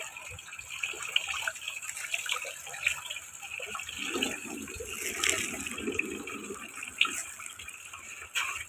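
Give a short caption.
Water poured from a plastic jerrycan, splashing and trickling into a concrete water pit.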